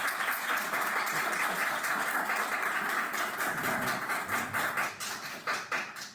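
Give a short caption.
Audience applause.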